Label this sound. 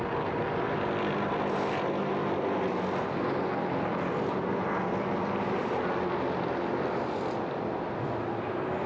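race car engine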